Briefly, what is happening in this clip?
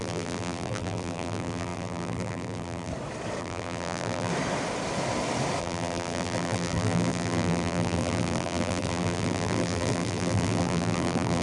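Sea waves washing over and against shoreline rocks.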